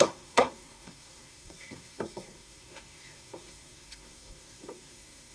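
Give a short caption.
Hammer striking the wooden planks of a jetty under repair.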